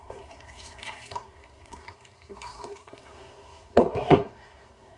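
Meat juices pouring from an air fryer basket into a plastic jug of gravy, with a spoon stirring and clinking. About four seconds in there is a loud double clunk.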